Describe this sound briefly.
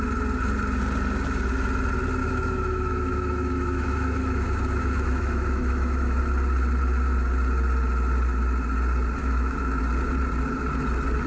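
Yamaha V Star 950's air-cooled V-twin engine running under steady throttle while riding, heard close up with a strong low rumble and road noise. The pitch and level stay fairly even throughout.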